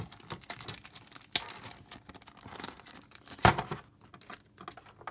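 Clear plastic wrapper crinkling and tearing as a stack of game cards is unwrapped, with two louder snaps about one and a half and three and a half seconds in. After that it settles into quieter scattered clicks of card handling.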